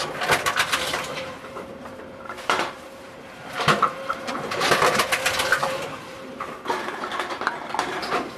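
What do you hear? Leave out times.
Tomra T-63 reverse vending machine taking in plastic drink bottles one after another.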